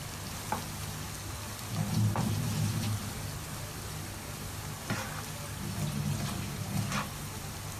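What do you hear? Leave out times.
Diced tempeh frying in hot oil in a wok: a steady sizzle, with a spatula ticking and scraping against the pan now and then as it is stirred.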